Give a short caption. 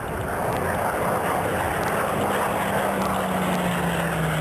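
Rolls-Royce Merlin V12 engine of a Hawker Hurricane fighter running hard through low flypasts.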